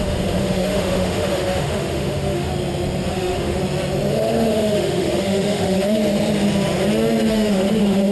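Talon Hex hexacopter's six electric motors and propellers buzzing as it hovers, the pitch wavering up and down as the flight controller holds it against gusty wind, getting louder in the second half. Wind rumbles on the microphone underneath.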